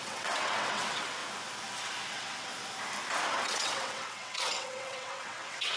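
Roll-forming line machinery running: four short mechanical strokes, each starting suddenly and fading over about half a second, over a faint steady machine hum.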